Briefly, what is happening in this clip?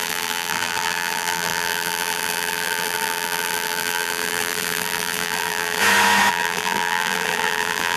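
CNC milling machine running a warm-up dry run with no cutting.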